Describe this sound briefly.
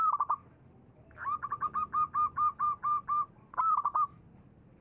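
Zebra dove (perkutut) calling loudly.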